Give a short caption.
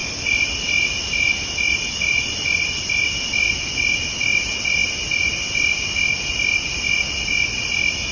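Crickets and other insects chirping in a steady chorus. One insect keeps up an even, rapid pulsing chirp.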